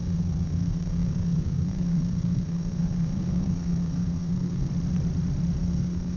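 Steady low drone of the Ikarus C42 microlight's engine and propeller, heard through the cockpit intercom, holding an even pitch and level throughout.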